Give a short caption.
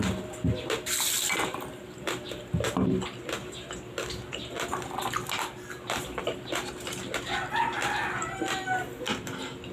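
Raw, uncooked white rice crunched between the teeth: a dense run of sharp cracking clicks. Now and then a longer rattle of dry grains as the wooden spoon scoops rice from the glass bowl.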